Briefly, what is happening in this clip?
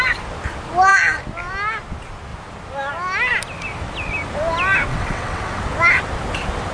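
Toddlers' high-pitched babbling and squeals.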